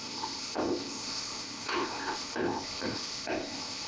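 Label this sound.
stirring spoon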